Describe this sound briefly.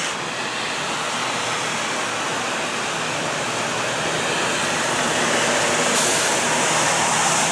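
Cars driving through a rain-flooded street, their tyres splashing and hissing through standing water over steady rain and rushing water. It swells louder several times as vehicles pass.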